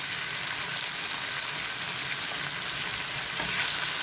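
Minced meat and onions sizzling in a frying pan while a wooden spatula stirs in fresh parsley: a steady frying hiss that grows a little louder near the end.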